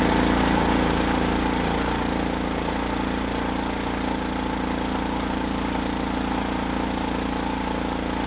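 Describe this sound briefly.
Coleman B200RSV mini bike's stock 196cc single-cylinder engine running steadily.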